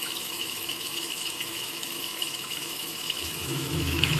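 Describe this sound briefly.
Jet spray of an LG T80SJBK1Z top-load fully automatic washing machine pouring a steady hissing stream of water into the tub. The spray has no motor and is driven by tap water pressure alone.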